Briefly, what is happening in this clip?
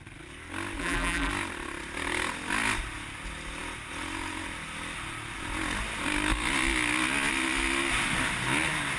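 Motocross bike engine heard from on board, revving up and down as the throttle is opened and closed. Its pitch climbs and falls repeatedly.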